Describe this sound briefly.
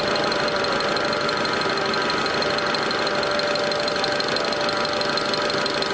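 Lathe interrupted-turning a hardened bearing sleeve with a CBN insert.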